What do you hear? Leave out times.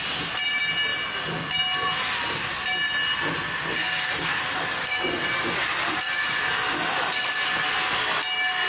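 Lehigh Valley Coal Company #126 steam locomotive moving slowly past.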